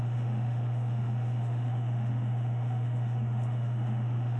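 A steady low hum with a faint even hiss behind it, unchanging throughout.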